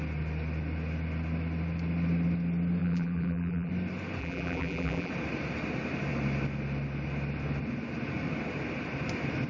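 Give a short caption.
Car cabin noise while driving through a haboob dust storm.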